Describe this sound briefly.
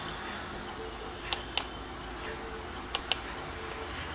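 Computer mouse clicking: about fifteen short, sharp clicks, single and in quick pairs, over a faint steady room hiss.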